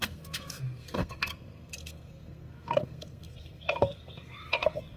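A ladle knocking and scraping against a clay cooking pot while onions and tomatoes are stirred in hot ghee: a series of irregular clicks and knocks.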